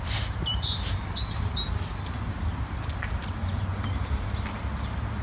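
Outdoor ambience: a steady low rumble, with a few faint bird chirps about a second in and a thin, high twittering after.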